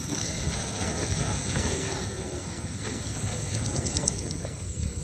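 Low steady outdoor rumble of wind and open-air ambience by the pond, with a short high trill of about seven quick pips about three and a half seconds in.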